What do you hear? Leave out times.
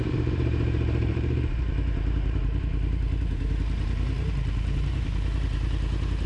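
Yamaha MT-10 SP's crossplane inline-four engine ridden slowly, its note falling and rising with throttle and gear changes.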